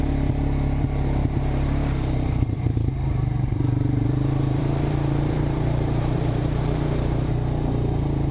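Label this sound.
ATV engine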